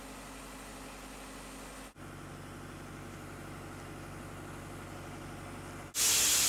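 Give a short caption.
A compressor engine hums steadily.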